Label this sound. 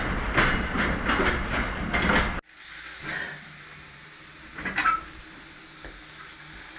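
steam train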